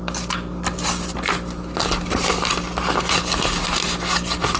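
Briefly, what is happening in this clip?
Paper bills and clear plastic zipper pouches in a ring-binder cash wallet being handled and flipped.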